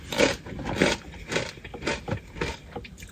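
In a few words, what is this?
chewing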